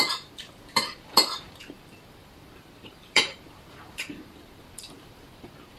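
A metal spoon clinking against dishes at a meal: four sharp clinks in the first half or so, then a few fainter ones.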